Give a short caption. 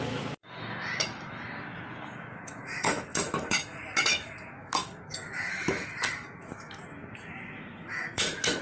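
Butcher's knife chopping through rabbit carcass onto a wooden chopping block.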